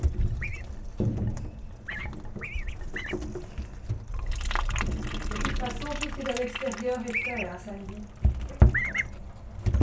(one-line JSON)
{"title": "Ottignies-Louvain-la-Neuve, Belgique - Birdsbay, hospital for animals", "date": "2016-08-08 19:45:00", "description": "Birdsbay is a center where is given revalidation to wildlife. It's an hospital for animals. This moment is when we give food to the ducklings. These scoundrels are very dirty and disseminated tons of \"Water Lens\" on the recorder !", "latitude": "50.66", "longitude": "4.58", "altitude": "78", "timezone": "Europe/Brussels"}